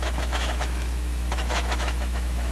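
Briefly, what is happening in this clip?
Oil-paint brush strokes on canvas: many short, irregular scratchy brushing sounds as paint is worked into the clouds, over a steady low hum.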